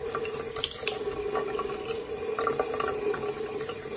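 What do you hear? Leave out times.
Thin stream of water running from a bathroom tap into a sink basin: a steady trickling splash with a constant ringing note under it.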